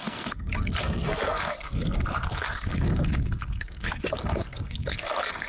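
Water trickling and splashing, with many irregular crackles over a low rumble.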